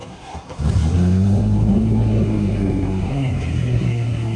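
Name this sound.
car engine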